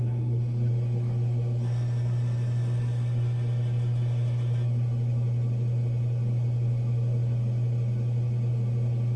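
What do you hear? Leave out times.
Electric pottery wheel motor running with a steady low hum as the wheel head spins.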